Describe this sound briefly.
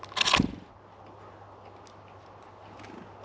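Small birds feeding at a seed feeder close to the microphone: irregular pecking, seed-cracking and scratching taps.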